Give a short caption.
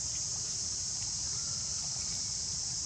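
Steady, high-pitched chorus of insects, unbroken and even, with a low rumble and a few faint clicks beneath it.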